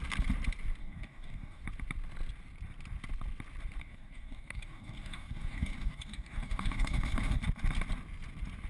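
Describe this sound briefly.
Xprezo Furax downhill mountain bike ridden fast down a rough dirt trail: steady rush of wind on the microphone and tyres on dirt, with constant rattling and clattering from the bike and chain and sharper knocks as it hits bumps.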